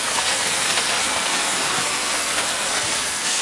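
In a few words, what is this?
rain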